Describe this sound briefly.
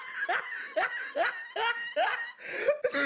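Loud, drawn-out laughter.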